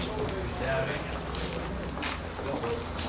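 Indistinct chatter of several people talking at once, no words clear, over a steady low rumble.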